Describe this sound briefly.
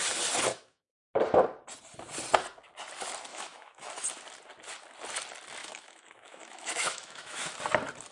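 Packaging being handled: a plastic bag crinkling and cardboard rustling as an O-gauge model boxcar is slid out of its box and lifted from a foam tray, in irregular bursts with two short pauses.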